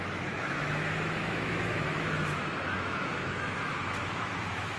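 Steady city street traffic noise, with the low hum of a double-decker bus's engine running.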